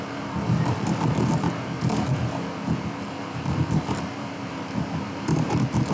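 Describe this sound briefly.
Computer keyboard being typed on: irregular runs of keystroke clicks over a steady low hum.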